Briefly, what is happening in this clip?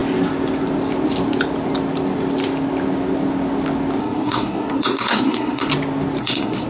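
Snow crab leg shells being cracked and pulled apart by hand.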